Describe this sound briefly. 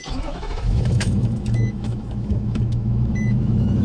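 Pickup truck pulling away and driving down a sandy dirt road, heard from inside the cab.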